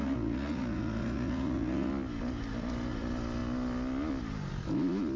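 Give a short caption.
KTM 250 XCF four-stroke single-cylinder dirt bike engine under way, revving up and dropping back again and again as the rider works the throttle and shifts.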